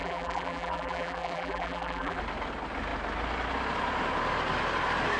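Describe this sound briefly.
Diesel engine of an ERF EC10 lorry running as it pulls slowly past.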